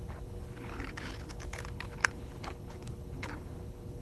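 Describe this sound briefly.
Scissors snipping through printed card stock, with paper handling.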